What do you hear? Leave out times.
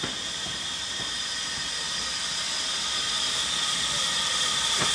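LB&SCR E4 class 0-6-2 tank locomotive hissing steam as it runs light towards the listener, getting steadily louder as it nears.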